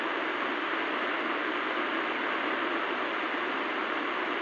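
CB radio speaker hissing with steady, even static, no voice coming through.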